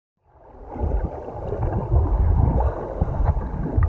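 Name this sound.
underwater water noise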